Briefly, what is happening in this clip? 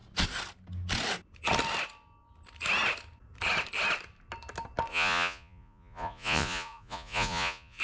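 Cordless power driver spinning out engine cover bolts in many short bursts, one after another.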